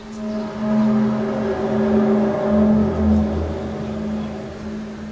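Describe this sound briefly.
A low, steady tone with higher overtones above it, the unexplained 'strange sound' heard over a city of high-rise blocks.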